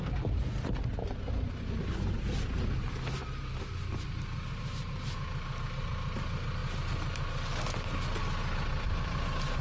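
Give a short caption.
An off-road 4x4's engine revving up and down under load as it climbs a rough, rocky track, with sharp knocks and cracks from stones under the tyres.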